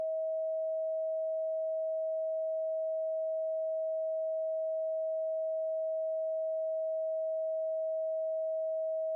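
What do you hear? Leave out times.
A 639 Hz pure sine tone held steady and unbroken at one pitch and level.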